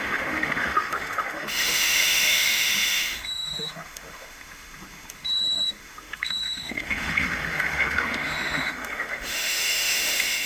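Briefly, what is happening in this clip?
Scuba diver breathing through a regulator underwater: four breaths in a steady rhythm, each a short high hiss of inhalation through the demand valve and a longer rushing gurgle of exhaled bubbles.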